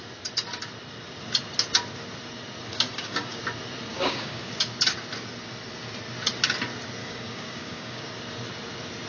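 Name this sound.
spanner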